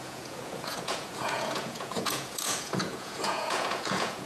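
A hose clamp being worked back onto a power steering hose: light scraping and fumbling with a few short, sharp metal clicks from about two seconds in.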